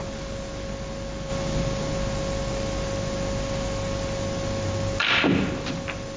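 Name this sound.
snooker balls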